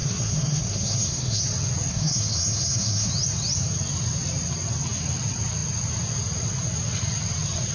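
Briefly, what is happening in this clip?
Steady high-pitched drone of forest insects, such as crickets or cicadas, over a low rumble.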